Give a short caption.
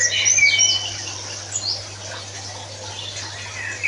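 Dawn chorus: several songbirds singing at once, with fast trills, chirps and gliding notes, over a steady low hum.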